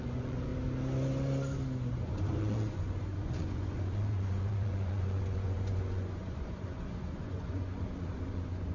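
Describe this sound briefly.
Turbocharged VW engine with an ECS downpipe and the exhaust cutout open, heard from inside the cabin while driving.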